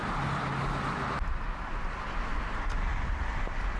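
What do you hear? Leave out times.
Semi-truck diesel engines running in a truck yard: a steady low hum under a noisy rumble.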